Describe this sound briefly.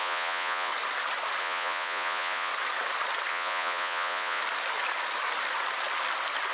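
Small forest stream splashing down a short cascade over rocks and a fallen log, a steady, even rush of water.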